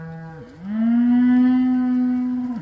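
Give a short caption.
A herd of cattle mooing, many overlapping calls from several cows one after another.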